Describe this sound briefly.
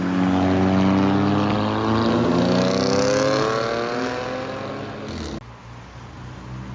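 Cars accelerating hard past one after another, each engine note climbing in pitch as it pulls through the revs.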